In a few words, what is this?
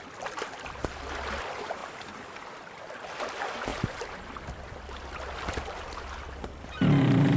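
boat wake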